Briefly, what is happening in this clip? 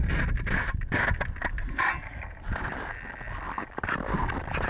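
Rumble from the RC plane's snow skis sliding over snow, heard through its onboard camera microphone.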